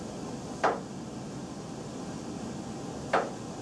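Chef's knife slicing zucchini into rounds, each cut ending in a sharp knock on the cutting board: two cuts, about two and a half seconds apart, over a steady room hum.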